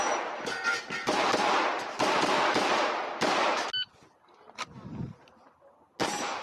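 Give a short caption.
SIG P320 X-Compact pistol with an Icarus Precision frame and ported slide firing rapid strings of shots, several quick shots per string, with short pauses between strings. Each string leaves a long, fading echo.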